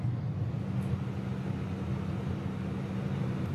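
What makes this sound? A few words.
metal ladle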